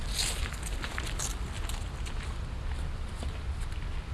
cologne, stadtgarten, park, weg strassenseite
stereofeldaufnahmen im september 07 mittags
project: klang raum garten/ sound in public spaces - in & outdoor nearfield recordings